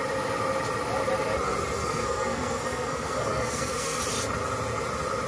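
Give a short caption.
Electric motors and large grinding wheels of a scissor-sharpening setup running with a steady hum and whine, and a hiss that comes and goes a few times.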